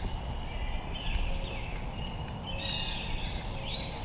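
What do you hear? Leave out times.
Small birds chirping again and again, short calls with quick downward sweeps, over a steady low rumble.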